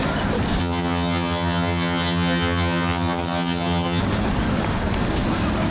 Jaffa St, Jerusalem, Israel - Jaffa St. Jerusalem
Jaffa St. Jerusalem
Tram station
Recoded by Hila Bar-Haim
מחוז ירושלים, ישראל, November 2019